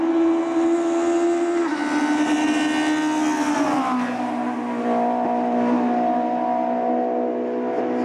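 Honda S2000 F20 four-cylinder engine in a lightweight Honda CRX hillclimb car, revving high as the car passes close by. Its pitch drops about three and a half seconds in as it goes past, then holds steady as it pulls away.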